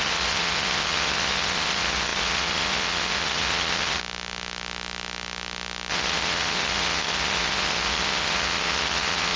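Steady static hiss with a low electrical hum, no voice.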